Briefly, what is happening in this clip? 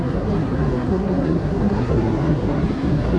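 Surf breaking and washing up on a sandy beach, swelling and easing as the waves come in, with wind buffeting the microphone.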